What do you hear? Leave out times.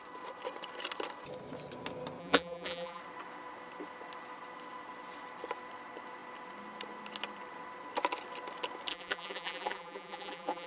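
Small clicks and taps of hand work on a steel pushrod and cardboard fuselage.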